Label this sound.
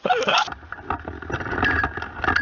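wind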